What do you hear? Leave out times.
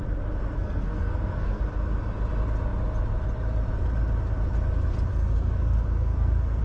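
Volvo semi-truck's diesel engine and tyres running steadily while driving on the road, a continuous low drone with no gear changes or bursts.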